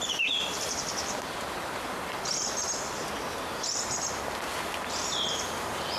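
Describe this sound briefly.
Wild birds chirping and calling in the bush: a string of short, quick whistled notes, many sliding down in pitch, over a low background hiss.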